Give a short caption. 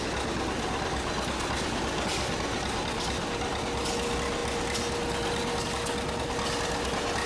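A Red River Special threshing machine running on a flat belt drive from a tractor.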